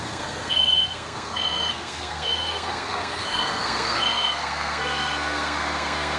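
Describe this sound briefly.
Concrete mixer truck backing up.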